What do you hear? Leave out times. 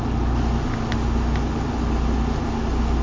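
Steady low hum and hiss of background noise on an open microphone, with a few faint clicks scattered through.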